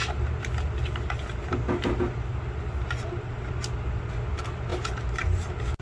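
Scattered light plastic clicks and taps from the dust bin and cyclone assembly of a Dreame V11 cordless vacuum being handled and turned over, with a sharper click just after the start and a short cluster of knocks about one and a half seconds in.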